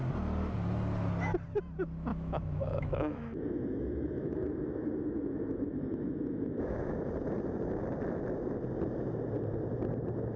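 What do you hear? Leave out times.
Motorcycle engine running on the move.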